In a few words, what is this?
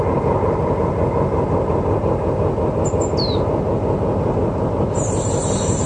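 diesel locomotive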